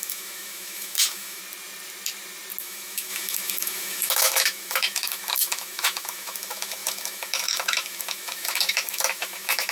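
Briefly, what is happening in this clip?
Scattered clinks, taps and scrapes of metal hard-drive parts and shards of a shattered glass platter being picked up and set down on a wooden table, with a screwdriver, over a faint steady hum.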